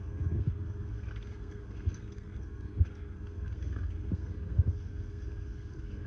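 Ducklings paddling and dabbling in a shallow muddy stream: a few soft knocks and faint ticks over a steady low rumble.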